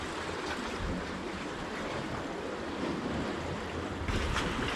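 Steady wash of sea waves among concrete breakwater blocks, with some wind on the microphone; it grows a little louder about four seconds in.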